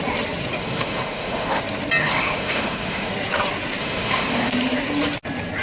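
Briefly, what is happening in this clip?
A spatula stirring and scraping chunks of mutton frying in a little oil in a metal kadai: a soft sizzle under repeated scrapes and taps against the pan.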